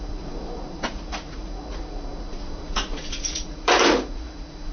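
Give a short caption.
Vauxhall Vectra's 1.9 CDTi diesel engine idling steadily.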